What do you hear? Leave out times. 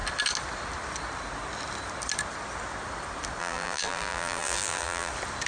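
Sharp metallic clicks from the breech of a Johann Fanzoj four-barrel combination gun (a Vierling with a sidelock action and four ejectors) being handled and loaded while broken open.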